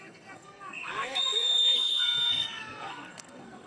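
A referee's whistle blown in one long, steady blast lasting just over a second, with players' voices shouting on the field around it.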